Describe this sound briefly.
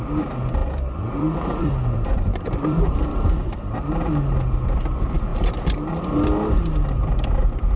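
A van's engine revving up and down over and over as it crawls a rough rocky road, sped up to double speed, with scattered knocks and rattles from the vehicle.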